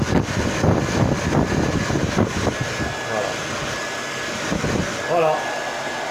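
Hand-held hair dryer running steadily, blowing hot air onto a battery's heat-shrink wrap to shrink it tight. Its airflow gusts against the microphone for the first two seconds or so, and a faint steady whine joins in from about three seconds in.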